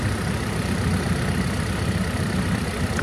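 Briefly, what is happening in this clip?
Suzuki Let's 4 Palette scooter's small four-stroke single-cylinder engine idling steadily.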